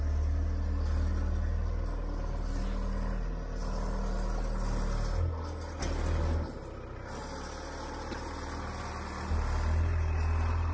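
Telehandler engine running while the machine manoeuvres. Its low drone falls away about five seconds in and picks up again around nine seconds in.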